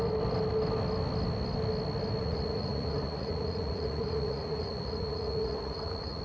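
Freight train rumbling away into the distance after passing the crossing, its sound fading steadily and cutting off near the end, with a steady high insect trill above it.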